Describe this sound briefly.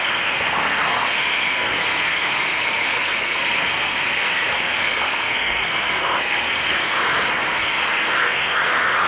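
Trail motorcycle riding along a dirt track, its engine running and rising and falling in pitch, under a steady loud rush of wind noise.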